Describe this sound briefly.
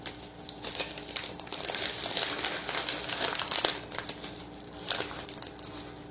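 Clear plastic bags and disposable plastic gloves crinkling and rustling as loose dried tea is handled and packed.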